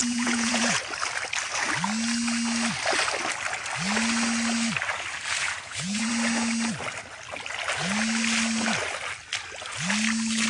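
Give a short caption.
Shallow muddy water splashing and sloshing in uneven bursts as someone wades and gropes through it by hand, with a few sharp clicks.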